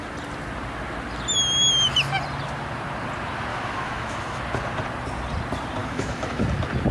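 Outdoor backyard ambience with a steady breezy hiss, and a single wavy, falling whistled bird call about one and a half seconds in. Near the end, irregular low bumps buffet the microphone.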